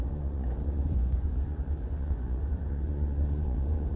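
Steady background noise during a pause in speech: a low hum with a faint, continuous high-pitched tone.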